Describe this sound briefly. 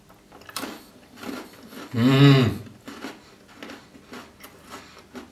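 Close-up chewing of a custard-dipped Tim Tam chocolate biscuit: scattered crisp crunches and mouth clicks.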